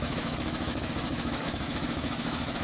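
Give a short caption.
Engine-driven home-built circular saw bench ripping a teak log lengthwise: a steady engine drone under the large blade's cutting, with a higher whine that comes and goes as the blade bites into the wood.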